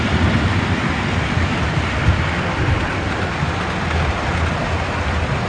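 Several model freight trains running at once on the layout's tracks, giving a steady rolling rumble and hiss of wheels on rail and small motors.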